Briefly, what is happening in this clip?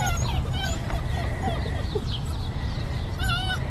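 German Shorthaired Pointer puppies, seven weeks old, whining and whimpering over and over with short yips.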